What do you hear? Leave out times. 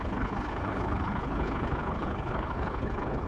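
Nissan Diesel heavy truck tractor unit's diesel engine idling steadily, with a constant low hum.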